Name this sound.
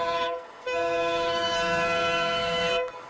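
train horn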